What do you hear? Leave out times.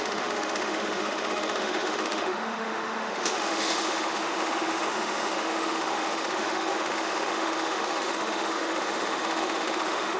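Film projector running: a steady motor hum under a fast mechanical clatter.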